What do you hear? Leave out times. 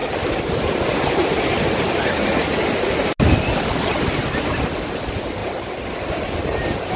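Small waves breaking and washing onto a sandy beach, with wind buffeting the microphone.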